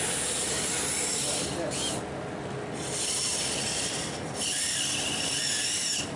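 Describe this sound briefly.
Tendon-driven actuators of a musculoskeletal humanoid robot (Kojiro) working as it moves its spine and arm.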